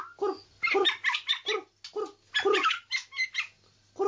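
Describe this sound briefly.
White-rumped shama (murai batu) calling and singing in its cage: a run of short, sharp pitched notes mixed with quick high chirps and a few rising whistles.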